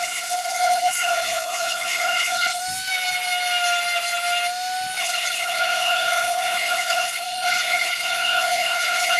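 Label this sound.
orbital sander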